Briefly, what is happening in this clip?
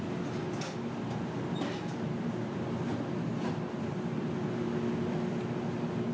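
Steady drone of kitchen ventilation with a low two-tone hum, and a few light clicks and taps scattered through it.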